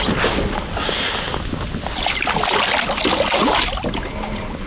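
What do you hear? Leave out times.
Scattered light knocks and clicks of handling on a kayak, over a low steady rumble of wind and water.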